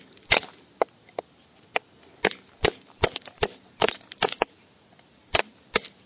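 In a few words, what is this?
digging tool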